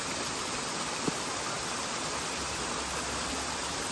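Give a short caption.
Steady rush of running water, like a stream or small waterfall.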